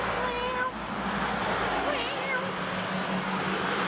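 Cars passing close by on a road: a loud, steady rush of road noise. A voice makes two short sung notes over it.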